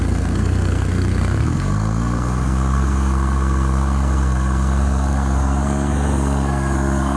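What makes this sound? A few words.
outboard motor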